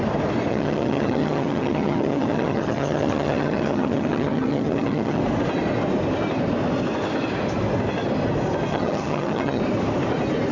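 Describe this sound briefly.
Double-stack intermodal freight train rolling past close by: a loud, steady rumble of steel wheels and well cars on the rails, with scattered clicks throughout.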